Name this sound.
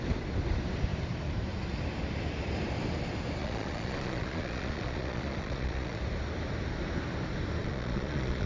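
ocean waves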